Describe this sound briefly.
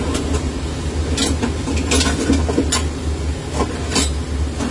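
A metal utensil clinking and scraping against a pot as shrimp and sweet corn are stirred while being boiled in water, with irregular sharp clinks over a steady low hum.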